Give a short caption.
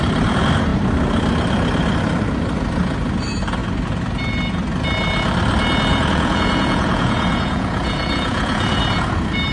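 3-ton diesel forklift's engine running steadily as the truck drives.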